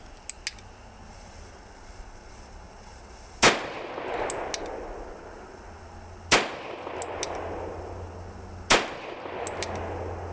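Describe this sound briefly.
Russian Nagant M1895 revolver firing 7.62×38mmR rounds.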